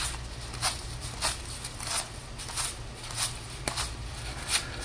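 Pro Set hockey trading cards flipped one at a time from one stack to the other: faint swishes of card stock sliding over card, about two a second.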